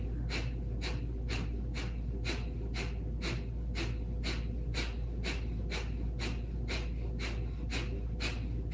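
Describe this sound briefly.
Kapalabhati (fire breath).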